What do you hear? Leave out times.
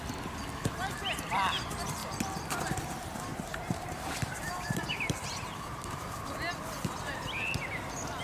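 Footballs being kicked on artificial turf: a dozen or so sharp, irregular thuds of boot on ball, with short shouts from young players in between.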